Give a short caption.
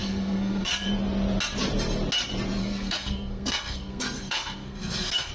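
Hand hammer striking a round steel plate onto a steel kassi (spade) blade held over an anvil stake, riveting the plate to the blade.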